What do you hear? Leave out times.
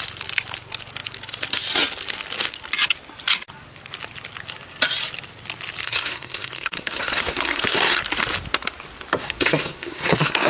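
Cleaver chopping braised pig's head meat on a wooden chopping block, a series of sharp knocks.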